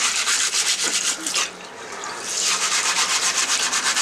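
Soaked whole black urad dal and red kidney beans being rubbed hard between the hands in water in a glass bowl, a fast, gritty rasping of wet grains against each other. It stops briefly a little before halfway and then starts again. This is the scrubbing wash that cleans the soaked lentils before cooking.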